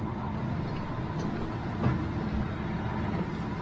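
Vehicle engine and tyres heard from inside the cab while driving slowly over a grass field: a steady low rumble with a couple of faint knocks about two seconds in.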